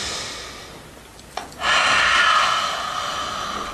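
A woman's breathing during a Pilates reformer exercise. A soft breath fades away, there is a small click about one and a half seconds in, and then a long, strong breath of about a second and a half tapers off.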